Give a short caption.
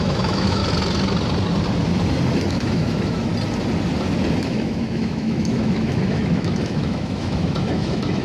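Class 37 diesel locomotive's English Electric V12 engine hauling a passenger train past, loud and heavy.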